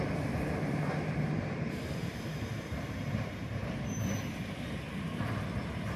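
Toyama Chiho Railway DeKi 12021 electric locomotive running away along the track, its low rumble and wheel noise fading as it recedes.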